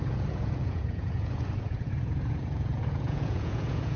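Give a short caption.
A motor vehicle's engine running steadily while on the move, a continuous low hum with no change in pitch.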